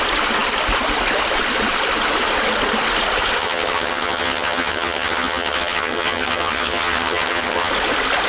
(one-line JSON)
{"title": "Chemin des Rivières, Nasbinals, Frankrijk - Nasbinals River", "date": "2015-10-10 15:17:00", "description": "A very cold river recording. (Recorded with ZOOM 4HN)", "latitude": "44.66", "longitude": "3.05", "altitude": "1176", "timezone": "Europe/Paris"}